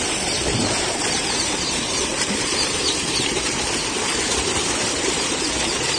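Water splashing and churning steadily as a young elephant swims and rolls about in a concrete pool.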